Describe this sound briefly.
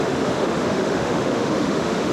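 Steady rushing of river water running over a rocky bed.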